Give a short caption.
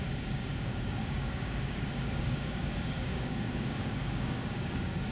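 Steady low rumble of a vehicle engine running, unchanging throughout, with a few faint steady hum tones above it.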